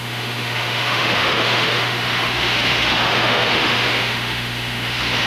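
Ocean surf washing in, swelling and easing off twice, over a steady low hum.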